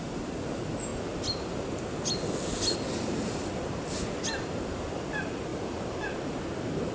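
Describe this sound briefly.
Steady outdoor wind rush.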